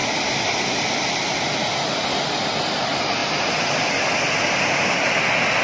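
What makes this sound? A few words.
dam spillway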